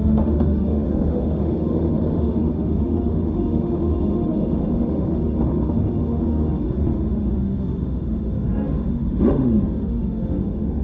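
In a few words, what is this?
motorcycle engine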